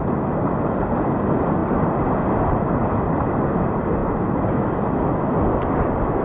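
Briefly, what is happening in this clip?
Whitewater rapids rushing around a kayak, a steady loud roar of water on a GoPro's microphone with some wind noise.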